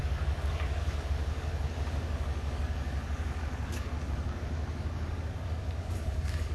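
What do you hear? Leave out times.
Vehicle engine idling, a steady low rumble, with a few faint clicks.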